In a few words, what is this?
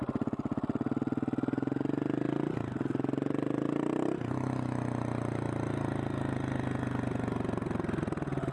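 motorcycle exhaust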